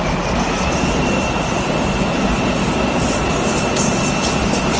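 Steady engine drone of a running vehicle, with a faint high whine that sets in just after the start and holds steady.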